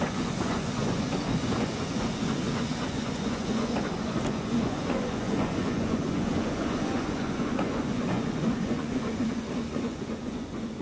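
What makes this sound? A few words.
train coaches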